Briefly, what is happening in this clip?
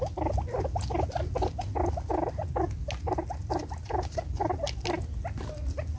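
Natal spurfowl pecking seed from a plastic bottle feeder: many rapid, irregular light taps and clicks of beaks on plastic and seed, in clusters with short pauses.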